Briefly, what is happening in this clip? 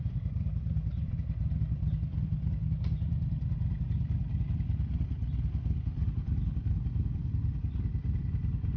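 Buell XB12S motorcycle's air-cooled V-twin growing steadily louder as it approaches, with a few rises and falls in pitch from the throttle.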